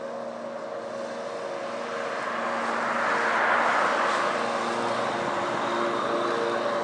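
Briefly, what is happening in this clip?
A car passes close by the rider from behind.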